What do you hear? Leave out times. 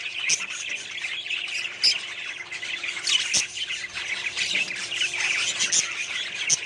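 A flock of budgerigars chattering: dense, continuous chirping and squawking with no pause.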